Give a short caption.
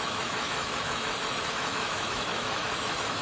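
A vehicle engine running steadily at idle under a dense, steady hiss.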